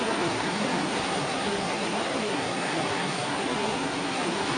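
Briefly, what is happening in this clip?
A rocky forest stream in monsoon flood, cascading over rock ledges in a steady rush of whitewater.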